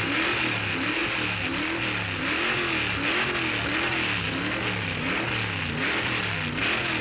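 Drag racing car engine revving up and down in a regular rhythm, about three swings in pitch every two seconds, over a steady hiss.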